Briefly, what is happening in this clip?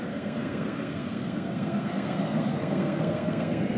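John Deere R4045 self-propelled sprayer's diesel engine running steadily as the machine drives across the field at speed, growing louder as it comes closer. A rushing hiss in the upper range swells several times over the engine.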